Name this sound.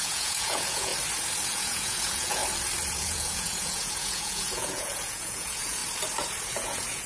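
frying food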